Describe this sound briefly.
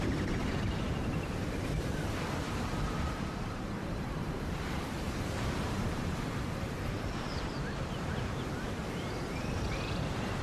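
Steady rushing of ocean surf and wind, with faint high chirps now and then.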